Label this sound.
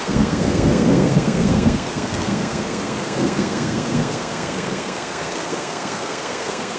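thunderstorm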